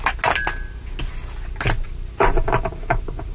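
Tarot cards being shuffled by hand: a run of irregular soft clicks and snaps of card against card, with one sharper tap a little under two and a half seconds in.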